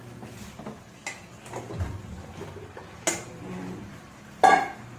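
Cubes of squash tipped from a stainless steel bowl into a cooking pot, with scattered taps and knocks and a loud ringing metal clink about four and a half seconds in, over a low steady hum.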